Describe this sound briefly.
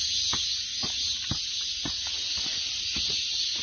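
A steady, high-pitched insect chorus fills the woods, with irregular soft footfalls of a hiker walking up a dirt trail.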